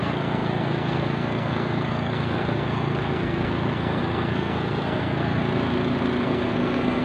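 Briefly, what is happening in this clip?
Small petrol engine running steadily at constant speed, belt-driving a mini rice mill that is milling rice.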